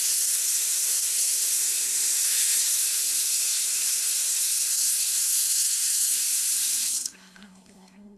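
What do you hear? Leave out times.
Water running from a tap into a sink.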